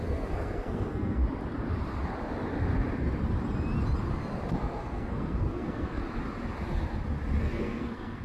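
Wind buffeting the microphone, a gusty low rumble over a steady outdoor hiss.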